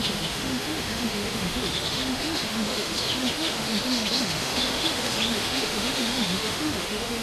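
Birds chirping in quick high calls, thickest in the middle, over a steady hiss, with a low, faint voice running underneath.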